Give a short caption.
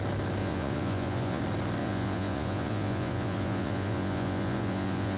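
Harley-Davidson flathead V-twin engine running at a steady, unchanging speed while the motorcycle is ridden.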